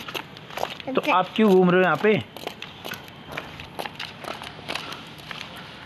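A person's voice speaking one short phrase about a second in, over a faint steady background hiss with small scattered clicks.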